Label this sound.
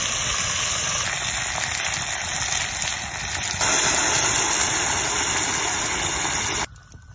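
sizzling food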